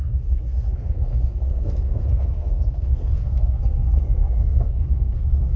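Steady low rumble of a pickup truck's engine and tyres, heard from inside the cab as it drives slowly.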